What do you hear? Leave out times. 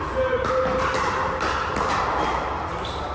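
Pickleball paddles popping against a plastic ball during a rally, a dozen or so sharp hits at irregular intervals, echoing in a large indoor hall, over a background hubbub of voices and hits from neighbouring courts.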